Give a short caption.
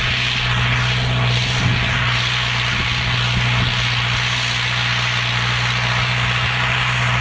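Belarus MTZ 892 tractor's four-cylinder diesel engine running steadily under load, pulling a mounted reversible plough through the soil.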